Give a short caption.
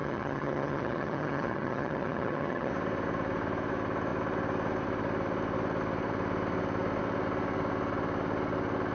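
Two-wheel hand tractor engine running steadily as it ploughs a flooded rice paddy.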